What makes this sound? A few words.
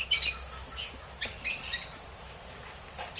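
bird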